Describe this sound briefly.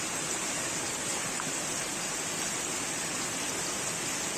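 A steady, even rushing noise.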